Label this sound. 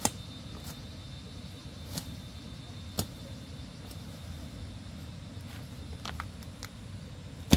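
knocks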